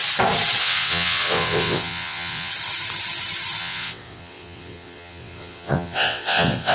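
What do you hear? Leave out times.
Mushrooms and onions sizzling in a frying pan.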